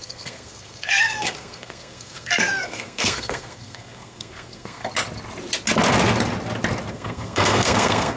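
A cat meows twice, each call rising and falling in pitch; then a few clicks and a wooden sliding door dragged open in two scraping pushes, the second a little after the first.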